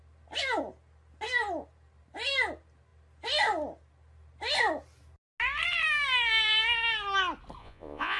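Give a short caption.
A spotted cat meowing with its head in a mug of water.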